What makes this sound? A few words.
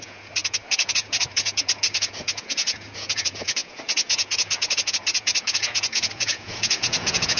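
spray can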